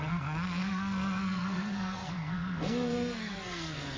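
A youth dirt bike's engine running hard on throttle up a dirt trail, its pitch held fairly steady at first. About three seconds in it revs up sharply, then falls off as the bike comes into a corner.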